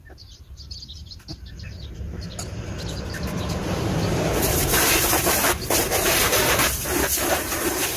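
Garden hose spraying water: a hiss that builds from about two seconds in and is loud and steady from about four seconds in. Faint bird chirps come before it.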